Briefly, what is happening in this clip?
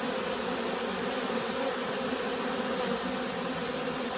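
Many honeybees buzzing at a crowded hive entrance, a dense steady hum of wingbeats from bees flying and milling in and out. The colony is in an agitated state that the beekeeper suspects may be robbing.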